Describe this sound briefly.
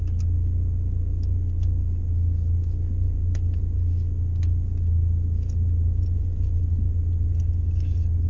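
BMW engine idling with a steady low drone inside the cabin.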